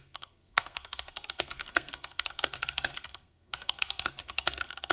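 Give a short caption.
Steady typing on an IQUNIX OG80 Dark Side mechanical keyboard, a dense stream of key clacks broken by a few short pauses.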